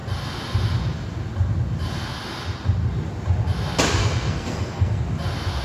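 Heavy, hard breathing of a person exerting close to the microphone, one loud breath about every two seconds over a low pulsing. One sharp thud a little over three and a half seconds in.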